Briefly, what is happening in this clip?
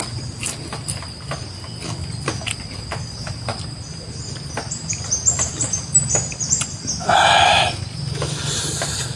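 Close-up wet chewing and crackly munching of raw leafy vegetables and rice eaten by hand, with birds chirping in short bursts of quick high notes in the background and a steady high tone underneath.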